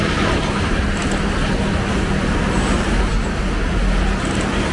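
Motorcycle being ridden at a steady speed: the engine holds an even pitch under a heavy rush of wind and road noise, which swells about three seconds in.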